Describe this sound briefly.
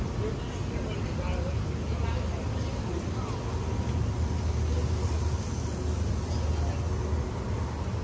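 Busy city street ambience: a steady low rumble of traffic, with the voices of passing pedestrians.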